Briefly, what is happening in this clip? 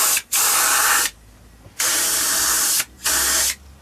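Paint spraying in short, repeated bursts: about eight hisses that start and stop with brief gaps between them, as the paint is laid on in start-and-stop passes. A steady hum cuts off just before the first burst.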